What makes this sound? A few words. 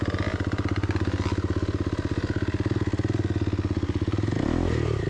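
motorcycle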